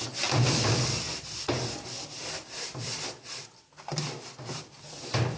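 Wet cloth rubbing against the bottom of a washing machine's tub, wiping off leftover dirt in a few separate strokes.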